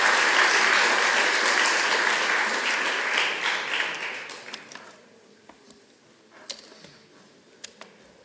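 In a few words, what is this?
applause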